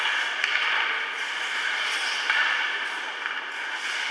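Ice hockey play in a rink: a steady scraping noise of skates on the ice, with a sharp clack of a stick on the puck under a second in and another near the end.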